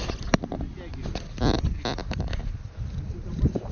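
Wind buffeting the microphone on an open boat at sea, a steady low rumble, with a sharp click about half a second in and brief murmured voices.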